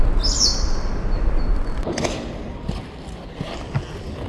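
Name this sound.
bird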